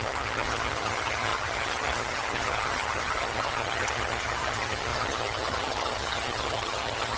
river Wuhle, walking upstream
(SD702, SL502 ORTF)